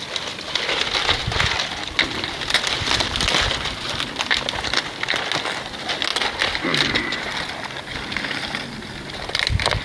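Dry sticks and twigs being piled onto a small, newly lit campfire: twigs rustling, clacking and snapping as they are laid on, with the young fire crackling. A tight cluster of louder snaps comes near the end.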